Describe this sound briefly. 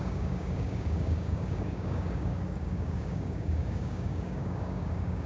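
Wind blowing on the microphone over rushing sea water, with a boat's engine running steadily underneath.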